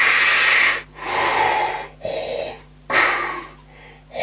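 A man's heavy, labored breathing: about five loud, noisy breaths in and out, with a Darth Vader-like sound. It is the breathlessness of a seriously ill man who needs oxygen.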